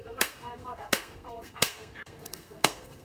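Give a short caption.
Hand hammer forging a red-hot machete blade on an anvil.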